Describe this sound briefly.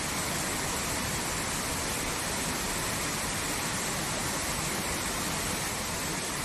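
Waterfall cascading down a rock face into a shallow pool: a steady, even rush of falling water.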